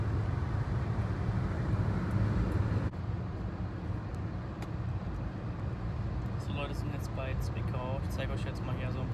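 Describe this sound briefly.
Steady low rumble of road and engine noise inside a car cruising on a motorway, with scattered light clicks.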